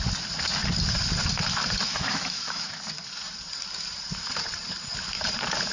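Mountain bike riding down a dirt singletrack: tyre rumble and wind buffeting on the action camera's microphone, with rattles and clicks from the chain and frame over the bumps. The rumble dies down about two seconds in as the bike slows into a tight switchback.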